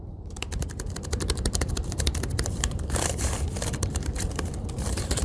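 Typing on a Jelly Comb ultra-thin aluminium wireless keyboard: a rapid run of soft, quiet key clicks, starting about half a second in.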